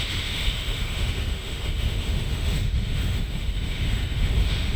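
Diesel locomotive Qube 1107 running light engine past at close range, a loud, steady low engine rumble with the train's running noise.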